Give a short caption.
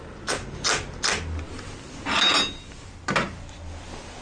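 A cordless drill-driver runs in several short bursts, driving home bolts on the SYM Wideevo 125 scooter's transmission cover.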